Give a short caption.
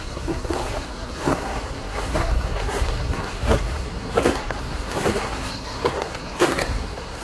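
Footsteps of one person walking at an even pace over stony, grassy ground.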